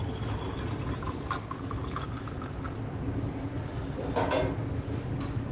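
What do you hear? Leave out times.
Milk pouring from a steel bowl into a glass over ice, a quiet liquid trickle. A few light clinks come through.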